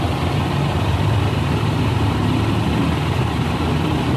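A low, steady motor hum under a haze of background noise, growing louder near the end.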